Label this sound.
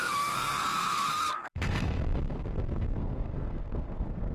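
screaming, explosion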